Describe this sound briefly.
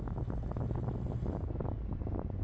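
Open-cockpit Patak Motors prototype roadster driving along, wind buffeting the microphone over a steady low drone from the car.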